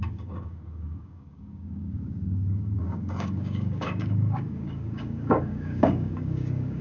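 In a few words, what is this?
wood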